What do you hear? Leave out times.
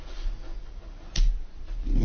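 Small magnetic balls clicking sharply against each other as the ball cubes are handled.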